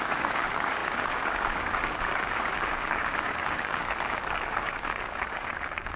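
Large crowd applauding: dense, steady clapping that tapers off near the end.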